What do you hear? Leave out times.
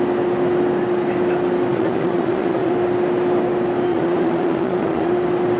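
Steady electrical and mechanical hum of an electric train standing at the platform, with one constant tone running through it.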